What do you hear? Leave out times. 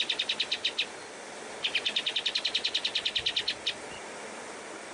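Kapas tembak bulbul singing in its rapid-fire 'tembakan' style.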